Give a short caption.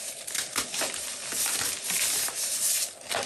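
Blocks of reformed gym chalk being snapped and crushed between the fingers: crunchy cracks and sandy, soft crumbling of the powder, coming in irregular bursts.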